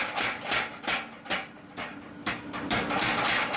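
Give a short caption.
A blacksmith's power hammer forging red-hot steel.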